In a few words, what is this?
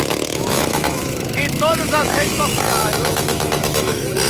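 motorcycle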